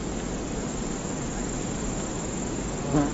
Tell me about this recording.
a soundscape near the Siaudiniai mound